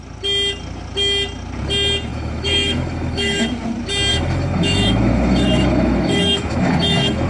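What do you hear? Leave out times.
JCB backhoe loader's diesel engine running and revving up and down as the machine works.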